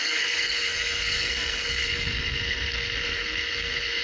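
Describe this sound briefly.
Electric hydraulic pump of a Kabolite 336 RC hydraulic excavator running with a steady whine, under a rough mechanical clatter as the arm and tracks move.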